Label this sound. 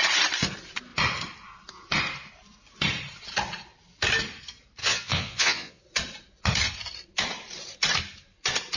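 digging bar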